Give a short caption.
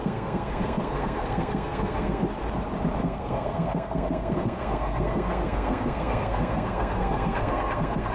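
Passenger train running along the track, heard from beside the coaches: a steady rumble of wheels on rail with continuous clickety-clack.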